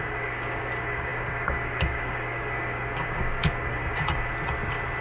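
A few scattered light clicks and taps of small gun parts and motor wires being handled at the AEG's gearbox, the sharpest about one and a half seconds in, over a faint steady hum.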